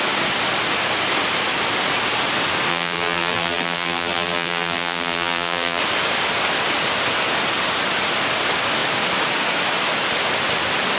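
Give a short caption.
Heavy rain falling steadily on pavement, leaves and garden beds: a dense, even hiss with faint ticks of single drops.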